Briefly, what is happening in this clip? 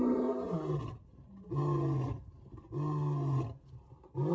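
Two male lions roaring in turn.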